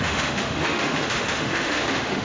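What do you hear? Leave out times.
Freight train of autorack cars rolling past close by: a steady rolling rumble with the wheels clacking in repeated groups of clicks as each truck passes over the track.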